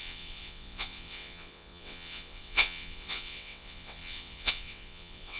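Perforated metal spatula stirring and scraping khoya (milk solids) in a metal kadhai, with four sharp clinks of spatula on pan, over a faint sizzle as the khoya roasts on low heat.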